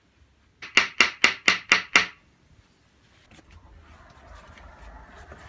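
Six sharp, evenly spaced clacks, about four a second, of hard massage stones knocked together. A faint steady hum follows from about three and a half seconds in.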